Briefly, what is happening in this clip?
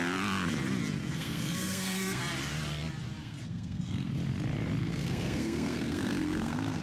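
Motor vehicle engine running hard, its pitch rising and falling over and over as it revs up and down through the gears.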